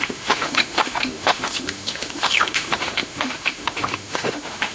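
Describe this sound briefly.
Close-miked chewing of stir-fried instant noodles with vegetables: a dense, irregular run of quick wet mouth clicks and small crunches.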